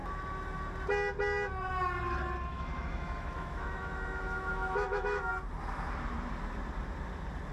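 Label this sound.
car horn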